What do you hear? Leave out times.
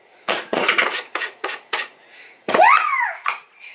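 A toddler vocalizing.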